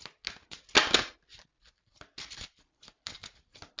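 A deck of Lenormand cards shuffled by hand: a quick, irregular run of papery rasps and snaps, loudest about a second in.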